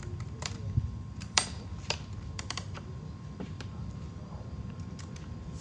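Scattered clicks, taps and knocks of a hand tool and plastic parts as a new chainsaw is handled and worked on, with the sharpest knock about one and a half seconds in. A steady hiss comes in near the end.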